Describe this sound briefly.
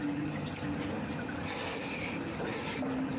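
Ramen noodles being slurped from the bowl.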